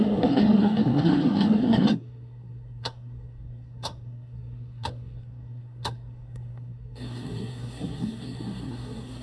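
A small white noise machine's speaker plays a fire-crackling track, which cuts off about one and a half seconds in as the setting is changed. A quieter sound follows, a steady low hum with a sharp tick about once a second. About six and a half seconds in, a soft steady hiss of noise begins.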